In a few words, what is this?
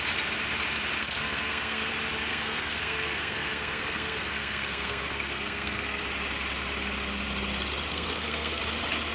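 diesel engine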